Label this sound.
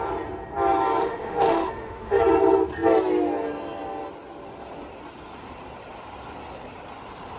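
train horn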